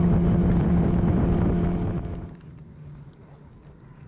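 Fishing boat's outboard motor running steadily with wind rushing over the microphone, dropping away about two seconds in to a much quieter stretch.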